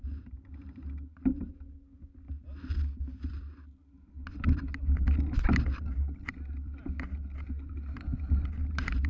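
Mountain bike riding over a rough dirt forest trail: a low rumble of wind on the microphone and tyres, with knocks and rattles from the bike over bumps. Quieter at first, it gets louder and busier from about four seconds in as the bike picks up speed.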